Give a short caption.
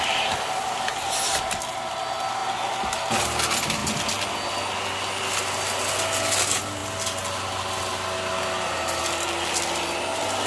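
Hart vacuum cleaner running, its hose wand sucking up buttons, sequins and glitter with a dense clatter and rattle of the pieces through the hose over the motor's hum.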